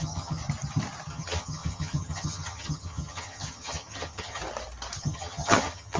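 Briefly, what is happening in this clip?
Hand sanding of the primer-filler on a Peugeot 203's front wing: quick, even scratching strokes of sandpaper against the panel.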